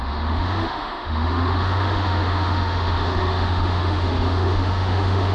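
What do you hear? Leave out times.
Tracked snow groomer's diesel engine working the snow.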